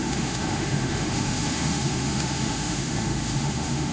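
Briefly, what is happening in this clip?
RecTeq 590 pellet smoker running on its highest heat setting, with a steady mechanical hum and rush, while chicken thighs sear skin side down on the very hot grill grates.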